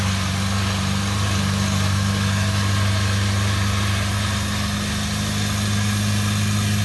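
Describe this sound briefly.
1950 Farmall Cub's four-cylinder flathead engine running steadily as the freshly restored tractor is driven.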